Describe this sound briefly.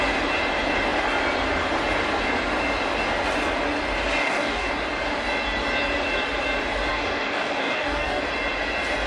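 Union Pacific double-stack container train's cars rolling past.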